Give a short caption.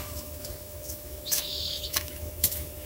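Helmeted guineafowl pecking at pieces of fruit on a stone slab: a scatter of faint, sharp beak taps. A few brief high chirps from other birds and a low steady hum sit underneath.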